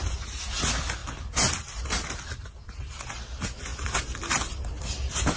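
Disposable diapers being torn apart and crinkled by a baby's hands: a few short, sharp rips, the loudest about a second in, with soft rustling between them.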